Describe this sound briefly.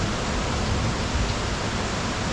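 Heavy thunderstorm downpour: a steady, even hiss of heavy rain.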